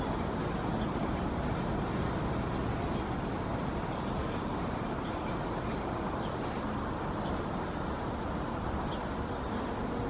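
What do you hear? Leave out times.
MBTA Orange Line 01200-series subway train running away along the tracks, a steady rumble mixed with road traffic noise.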